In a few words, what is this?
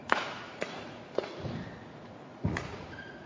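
badminton racket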